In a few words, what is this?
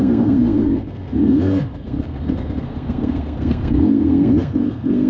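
dirt bike engine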